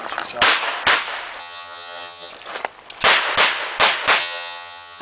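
Six revolver shots: two about half a second apart, then after a pause of about two seconds four more in quick succession, each with a short echo.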